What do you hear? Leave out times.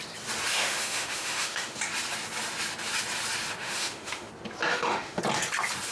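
Water running and splashing, with scattered clinks and knocks like dishes being handled.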